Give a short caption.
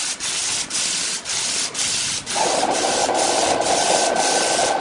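Compressed-air spray gun fed from a paint pressure pot, spraying a coating onto a plywood subwoofer cabinet.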